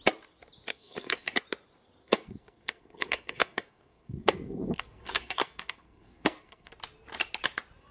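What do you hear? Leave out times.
Cheap plastic spring-powered airsoft bolt-action sniper rifle being cycled and fired again and again: a long run of sharp plastic clacks and snaps, some in quick clusters.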